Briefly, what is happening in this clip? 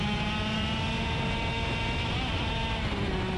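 IAME X30 125cc two-stroke kart engine at racing speed.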